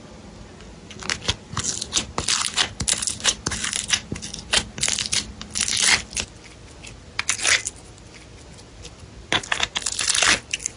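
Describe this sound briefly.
Glossy slime and soft clay being pressed, kneaded and pulled apart by hand, giving sticky clicks and pops in irregular runs.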